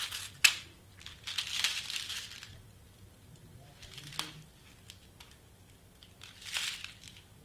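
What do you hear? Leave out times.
Small clear plastic containers of craft sequins and beads being handled and pried at: scattered sharp plastic clicks and several short crinkling, rattling bursts.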